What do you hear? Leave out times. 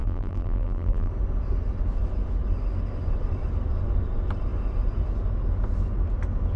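Volvo semi-truck's diesel engine running while the truck rolls slowly, heard from inside the cab as a steady low drone.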